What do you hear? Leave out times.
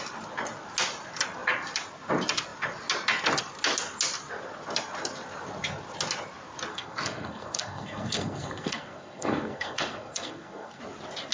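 Hailstones falling hard: a steady hiss of hail and rain with many irregular sharp clicks and knocks as stones strike brick paving and plastic garden chairs.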